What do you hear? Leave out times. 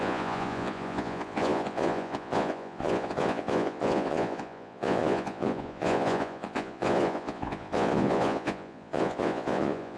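Fireworks display going off in a dense barrage.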